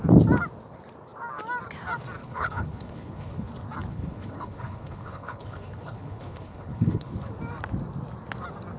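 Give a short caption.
A flock of birds calling.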